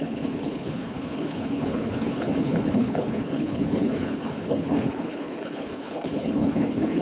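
Passenger train running on its rails, heard from inside the carriage: a steady, fluctuating rumble with a few faint clicks from the wheels.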